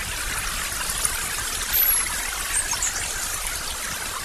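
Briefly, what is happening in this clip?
Outdoor ambience: a steady rushing hiss like running water, with thin, high bird calls scattered through.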